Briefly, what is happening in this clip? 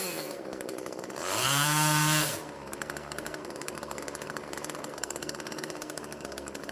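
Petrol chainsaw revving in about seven short bursts as it cuts small trees. Each burst rises and falls in pitch, and the saw drops back to a lower idle in between.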